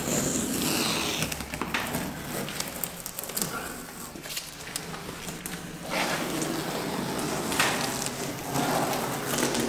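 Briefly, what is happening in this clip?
Masking tape being peeled off the painted edge of a fiberglass camper shell's window, a crackling rip that comes in several long pulls with short pauses between them.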